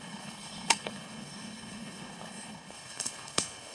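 A few sharp clicks of hand-handled gear: one loud click about a second in, a softer one just after it, and a cluster of three near the end, over a faint steady hum.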